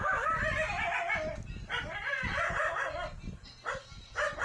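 A dog crying in three drawn-out, wavering calls, each a second or so long, with a pause between them.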